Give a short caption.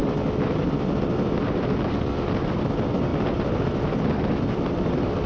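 Honda XR250 Tornado's single-cylinder four-stroke engine running steadily near top speed, about 145 km/h, through an aftermarket Protork 2 exhaust, with heavy wind rush on the microphone.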